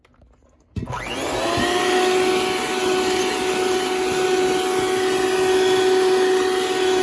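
Electric stand mixer switching on about a second in, its motor whine rising and settling to a steady pitch as the whisk beats egg whites in a stainless steel bowl until frothy.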